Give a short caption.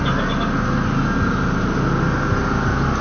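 Large diesel truck engines idling steadily with a low, uneven throb.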